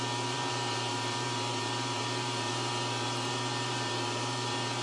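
Steady electrical hum from the powered-up Hurco VM1 CNC milling machine, idling with its servos still off: a strong low mains-frequency drone with fainter overtones and a thin high tone above it.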